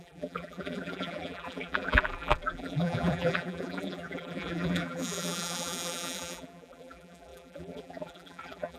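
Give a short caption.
Underwater recording of a scuba diver breathing through a regulator.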